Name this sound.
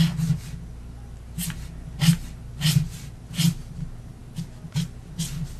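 marker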